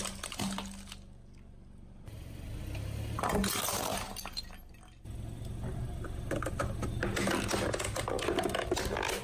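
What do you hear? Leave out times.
Car tire rolling over and crushing brittle objects: repeated bursts of cracking, crunching and clinking, like glass or hard plastic breaking, separated by short pauses.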